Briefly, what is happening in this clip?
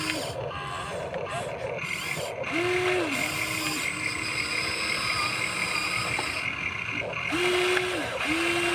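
Huina 1593 remote-control excavator's electric motors whining in several short runs as the boom, arm and bucket move, each whine rising in pitch as it starts and dropping as it stops.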